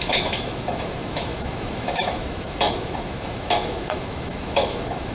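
Scattered light metallic clicks and taps, about one a second and irregular, the sharpest about three and a half seconds in, as hands work at a winch and its fittings on a steel lattice tower section.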